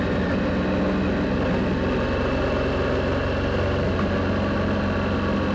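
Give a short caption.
Triumph Sprint's three-cylinder engine pulling away from a standstill.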